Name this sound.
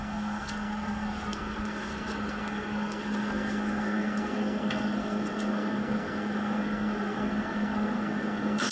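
welder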